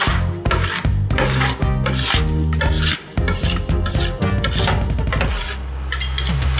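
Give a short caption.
Steel spatulas scraping and chopping a thin sheet of frozen grape drink on a cold steel ice-cream pan: quick, irregular rasping scrapes with sharp taps of metal on metal.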